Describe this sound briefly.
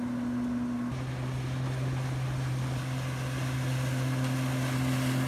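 Jet ski engine running as it tows a tube, a steady low drone that shifts in pitch a few times, over rushing water and wind noise.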